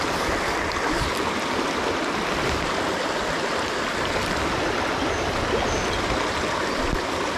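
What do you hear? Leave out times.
Shallow stream flowing steadily over riffles: an even rush of moving water.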